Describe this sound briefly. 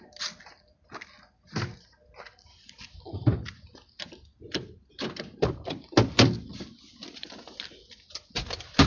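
A car door being opened and a person getting into the driver's seat.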